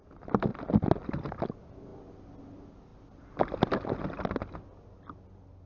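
Eurasian jay bathing in a shallow bin-lid bird bath, beating its wings in the water in two bouts of rapid splashing, the first just after the start and the second about three and a half seconds in.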